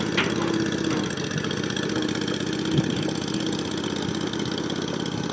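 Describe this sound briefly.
An engine idling steadily, with a few light knocks from a bison calf's hooves on the steel dump bed.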